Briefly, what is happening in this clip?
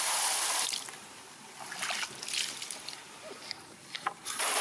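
A fine spray of water falling into a plastic tub that is partly full of water, a steady splashing hiss.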